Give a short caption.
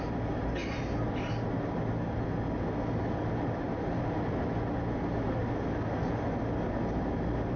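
Tatra T6A5 tram running, heard from inside the passenger saloon.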